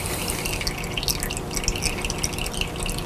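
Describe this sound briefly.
Old fork oil trickling and dripping in a thin stream from an upturned motorcycle fork tube into a plastic jug, faint, as the fork is drained.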